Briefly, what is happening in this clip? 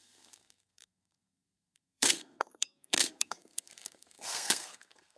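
Crunching and rustling on gravel as a shooter drops into the prone position.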